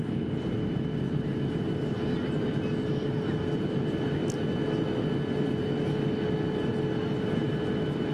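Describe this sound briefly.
Steady cabin noise of a Boeing 737-800 on descent: the drone of its CFM56-7B turbofan engines and rushing airflow, heard inside the cabin over the wing. A steady low hum runs under it, with a faint high whine on top.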